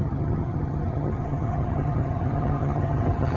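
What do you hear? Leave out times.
Odakyu 8000 series electric train heard from the driver's cab as it pulls away and gathers speed, its running noise steady throughout.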